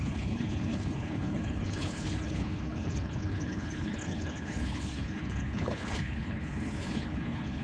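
A hooked fish splashing at the pond's surface three times while being played on a fly rod, over a steady low rumble and a faint constant hum, with birds chirping throughout.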